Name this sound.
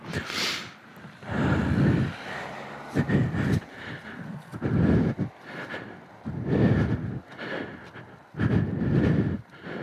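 breathing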